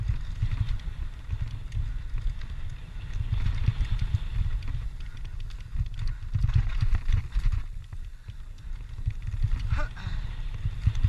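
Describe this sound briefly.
Cross-country mountain bike riding fast down a dirt singletrack, heard from a camera mounted on the rider. Wind buffets the microphone heavily, the tyres rumble over the dirt, and the bike gives scattered clicks and knocks over bumps.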